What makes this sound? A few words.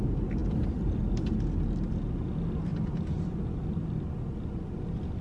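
car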